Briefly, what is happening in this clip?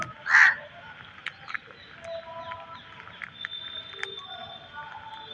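A flock of rose-ringed parakeets feeding on scattered rice: many light clicks of beaks picking up grains.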